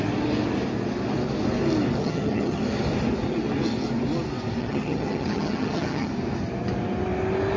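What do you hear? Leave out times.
A field of IMCA Stock Car V8 engines circling a dirt oval at reduced pace before a restart, the engine pitch rising and falling as cars pass.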